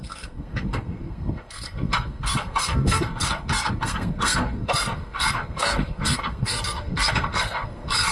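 Hand socket ratchet clicking in quick, even strokes, about four clicks a second, as a bolt is run up; it stops briefly about a second in, then carries on.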